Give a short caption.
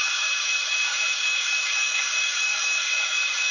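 Metal lathe running while a carbide insert turns a steel shaft, a steady whine with several fixed tones.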